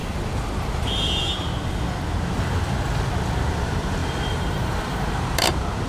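Steady low rumble of street traffic, with one short sharp click about five seconds in.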